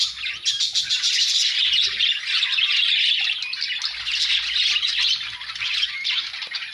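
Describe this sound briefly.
A busy aviary colony of budgerigars and zebra finches chirping and chattering without pause.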